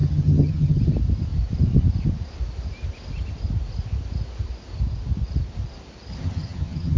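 Wind buffeting the microphone in uneven gusts. Behind it, a faint high chirp repeats about twice a second, with a few short chirps lower down near the start and about two and a half seconds in.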